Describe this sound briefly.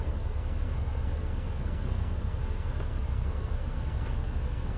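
Sailboat's auxiliary engine running steadily at low revs during slow manoeuvring, a deep rumble with an even pulsing beat.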